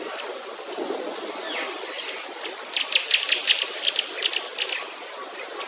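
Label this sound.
birds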